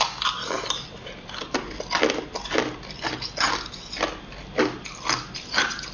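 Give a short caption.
Hard ice being bitten off a red frozen block and crunched between the teeth: a dense, irregular run of sharp cracks and crunches.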